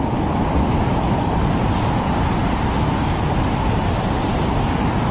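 Steady rush of whitewater as a kayak runs a waterfall rapid and drops into the foaming pool below, picked up by an action camera on the paddler.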